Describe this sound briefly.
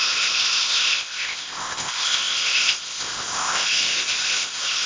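Craftsman scroll saw running.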